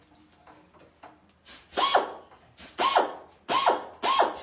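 Pneumatic C-ring gun (Kamsin K-SC7C, 15 gauge) firing steel C-rings to clinch chicken wire together. There are four shots, starting a little before two seconds in and then about every second, each a sharp snap with a rush of air. Before the first shot there are a few faint clicks of wire being handled.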